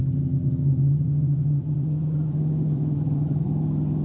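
Loud in-cabin exhaust note of a straight-piped 5.7 L Hemi V8, with gutted catalytic converters and no resonators or mufflers, accelerating from a stop. The engine pulls in one gear, its pitch climbing slowly.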